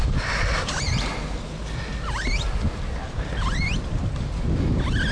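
Steady wind rumble on the microphone of a moving bicycle, with four short dipping-and-rising calls from macaws flying alongside, spaced about a second and a half apart.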